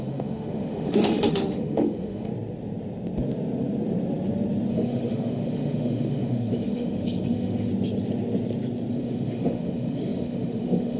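A steady low mechanical hum, like a motor running, holding one low tone, with a short, louder, voice-like sound about one and a half seconds in.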